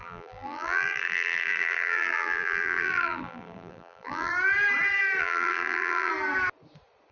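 Domestic cats caterwauling in a territorial standoff: long, wavering, rising-and-falling yowls. One lasts about three seconds from about a second in, and another starts about four seconds in and cuts off abruptly near the end.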